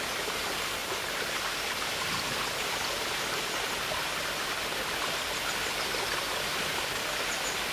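A flowing stream, rushing steadily and evenly without a break.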